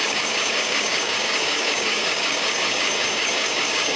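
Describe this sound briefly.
LEGO twin-cylinder double-acting vacuum engine running steadily at full speed, around 360 rpm.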